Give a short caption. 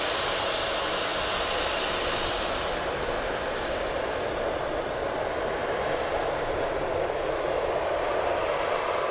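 Embraer E190 jet airliner's twin GE CF34-10E turbofans heard at close range: a steady, loud jet noise with a faint whine of fan tones.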